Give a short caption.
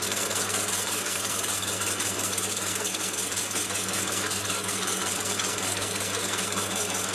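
Geared-head metal lathe running and turning an MDF honing wheel with a carbide insert.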